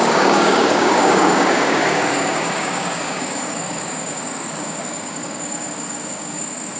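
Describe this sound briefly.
Steady high-pitched insect drone.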